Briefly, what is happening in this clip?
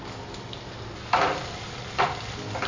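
Sliced onions sizzling in hot sesame oil in a non-stick kadai, stirred with a silicone spatula.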